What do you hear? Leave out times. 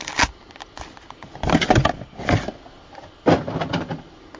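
Cardboard trading-card mega box being torn open and its wrapped card packs handled: irregular ripping, tapping and crinkling of paperboard and pack wrappers.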